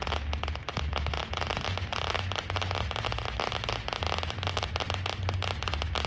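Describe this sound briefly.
Fireworks going off.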